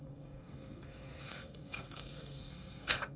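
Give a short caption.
Thin plastic film being handled and peeled by hand.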